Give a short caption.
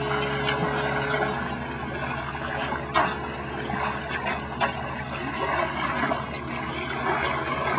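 Lake water splashing and lapping as a wolf and a person swim, with scattered small clicks and splashes over a steady low hum.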